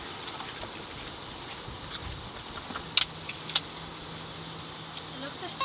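Steady low background rumble of a car, with a low even hum joining about halfway through and a couple of sharp clicks soon after.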